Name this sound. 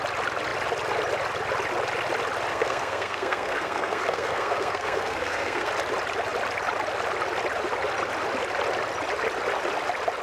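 stream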